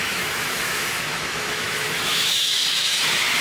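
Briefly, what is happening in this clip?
Four hand-held smoke grenades hissing steadily as they burn and pour out coloured smoke.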